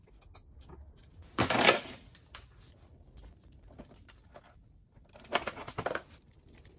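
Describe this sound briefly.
Steel engine brace and its lifting chain clinking and clanking as the brace is set across the car's wings and the chain hooked to the engine. There are scattered metal clicks.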